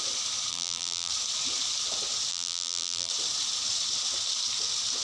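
Water gushing steadily from an outflow pipe and splashing into a pool below.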